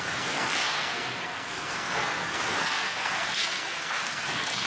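Ice hockey play: skate blades scraping the ice, with a few louder swishes, over a steady hiss of rink noise.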